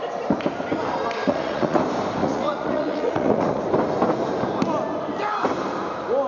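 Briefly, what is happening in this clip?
Crowd voices talking and shouting in a gym hall.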